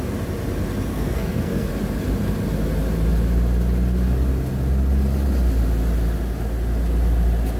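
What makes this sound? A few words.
traffic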